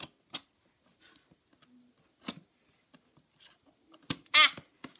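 Scissors snipping at tape on a cardboard toy box: a few separate sharp clicks spread out, the sharpest just after four seconds in.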